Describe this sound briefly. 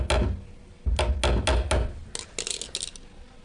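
Quick metal-on-metal taps of a hammer on a screw held as a punch against the rivet pin of a metal door stopper, knocking the broken rivet out of its hinge.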